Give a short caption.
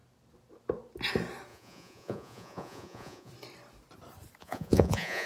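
A few knocks as a water-filled shoe is handled.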